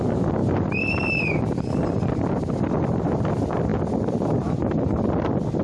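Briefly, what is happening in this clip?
Low-pitched wind noise buffeting the microphone, starting and stopping abruptly.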